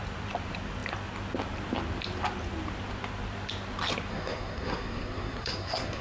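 A person chewing and biting food close to the microphone: irregular wet smacks and clicks, coming thicker in the second half.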